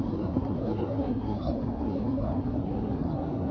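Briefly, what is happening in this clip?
Steady drone of a car cruising at highway speed, heard inside the cabin: tyre roar on the pavement mixed with engine and wind noise.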